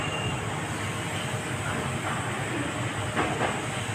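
Steady outdoor background hiss, with a couple of short clicks about three and a half seconds in.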